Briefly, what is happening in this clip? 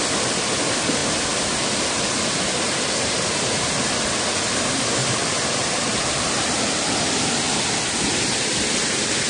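Two waterfalls pouring down a rock face into a pool: a steady, even rush of falling water.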